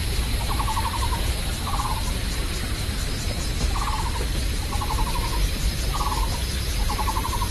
Trail, Stream, Cicadas, Frogs calling, Sony PCM D50 + Soundman OKM II
新北市 (New Taipei City), 中華民國